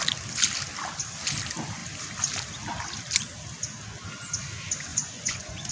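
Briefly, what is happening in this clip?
Bare feet squelching and splashing through waterlogged grass and shallow floodwater.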